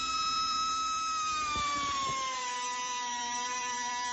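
LIGHTWEIGHT brand mini air die grinder with a cutoff wheel running at full speed: a high whine over a steady air hiss. The pitch sags a little about two seconds in and stays lower as the wheel cuts into thin sheet metal under load.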